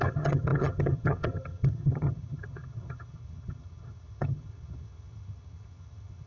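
Rapid run of sharp clicks and knocks for about two and a half seconds, then a couple of isolated clicks: handling noise from the air rifle and its scope-mounted camera as the rifle is moved off target and brought back onto aim.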